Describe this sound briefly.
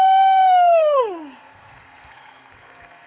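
A man's long, high 'woo!' whoop through a handheld microphone.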